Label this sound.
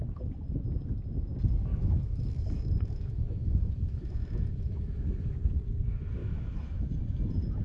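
wind and water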